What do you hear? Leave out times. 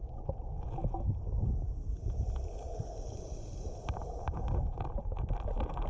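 Water heard through a submerged camera in shallow water over a cobble lake bed: a dense, muffled low rumble with many small clicks and knocks.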